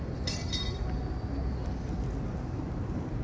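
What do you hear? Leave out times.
Outdoor harbour ambience: a steady low rumble.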